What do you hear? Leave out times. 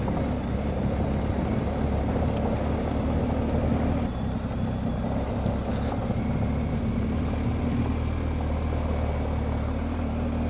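BMW R1250GS Adventure's boxer-twin engine.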